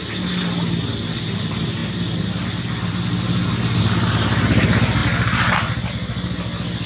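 A motor vehicle engine running steadily in the background with a low hum. It grows a little louder a few seconds in, and a single sharp click comes about two-thirds of the way through.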